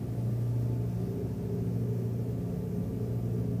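Twin Volvo Penta D6 380 six-cylinder diesel sterndrives running under load at planing speed while the boat turns, a steady low drone heard from the helm.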